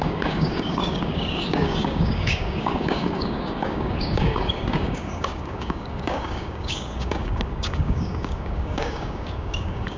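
Tennis rally on a hard court: a string of sharp knocks from racket strings striking the ball and the ball bouncing. The loudest hits come about every two to three seconds.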